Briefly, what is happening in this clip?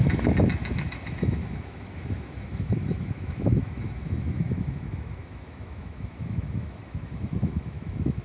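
Izh two-stroke sidecar motorcycle riding up and passing close by.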